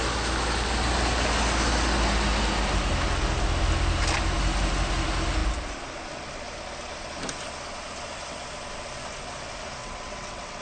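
A pickup truck's engine running: a steady low rumble that drops off sharply about five and a half seconds in. A sharp click comes about midway, and a fainter one a couple of seconds later.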